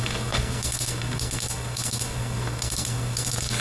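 Light, scattered clicks of a computer keyboard and mouse in small clusters, over a steady low hum.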